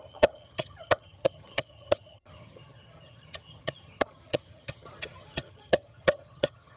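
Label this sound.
mortar and pestle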